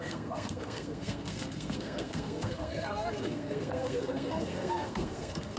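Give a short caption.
Heavy cleaver chopping through a large catla carp on a wooden block: sharp, irregular chops throughout, with voices chattering underneath.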